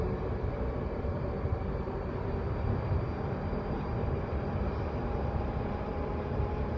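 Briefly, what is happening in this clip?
London Underground 1972 Stock train running between stations: a steady rumble of wheels on rail with a few faint steady tones above it.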